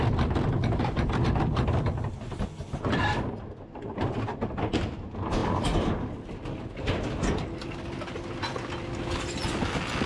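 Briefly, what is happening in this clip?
Rear-loader garbage truck at work: its engine and hydraulic packer run.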